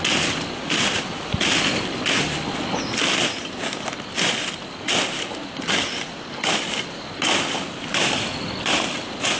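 A hand tool chopping into soil and undergrowth in a steady rhythm, one sharp stroke about every three quarters of a second.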